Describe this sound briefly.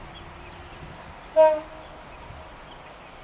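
Crows cawing.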